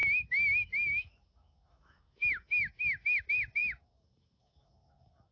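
A man whistling through his lips to call back released crested mynas: three rising, wavering notes, then a run of six quick notes that each fall in pitch. No bird answers.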